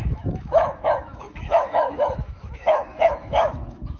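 A dog barking repeatedly, in quick runs of two or three barks about a second apart.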